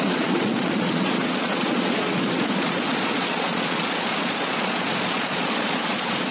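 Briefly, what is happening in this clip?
Heavy rain pouring onto wet ground and standing water, a steady hiss, with a few low rumbling swells.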